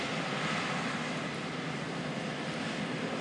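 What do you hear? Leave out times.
Case IH 6130 Axial-Flow combine harvesting soybeans: a steady drone of engine and threshing machinery that grows louder as the combine approaches.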